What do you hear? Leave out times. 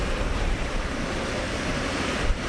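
A train passing close by on the line.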